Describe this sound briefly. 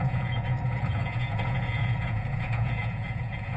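Jeep engine running at low speed under load as it crawls over a rocky trail.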